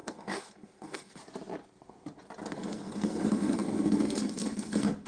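Scissors cutting the packing tape on a cardboard box: scattered crackles and small taps at first, then a longer continuous scraping of the blade through the tape and cardboard from about two and a half seconds in, and a couple of sharp clicks near the end.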